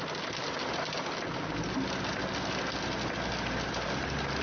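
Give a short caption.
Heavy rain drumming on a car's roof and windscreen, heard from inside the cabin as a dense patter of drops. Underneath.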